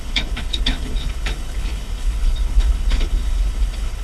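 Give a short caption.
Scattered light clicks and taps from hands working in a snack vending machine as it is stocked.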